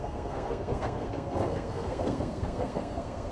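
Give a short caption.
Train running on the rails, with a steady rumble and the wheels clicking rhythmically over rail joints.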